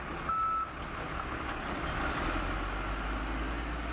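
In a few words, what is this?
backup alarm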